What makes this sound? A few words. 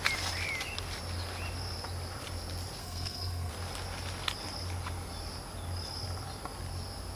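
insect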